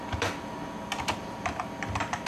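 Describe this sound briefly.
Typing on a computer keyboard.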